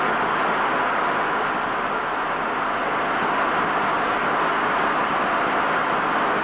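A circular sawmill running: the large saw blade spinning with its drive belts and pulleys, making a steady, even mechanical noise throughout.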